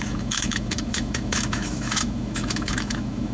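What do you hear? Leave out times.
Scattered short, sharp clicks and crinkles from a plastic dropper bottle of flux being handled over crumpled aluminium foil.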